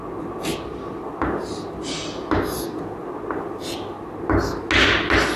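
Chalk writing on a chalkboard: a series of short taps and scrapes as strokes are drawn, coming louder toward the end.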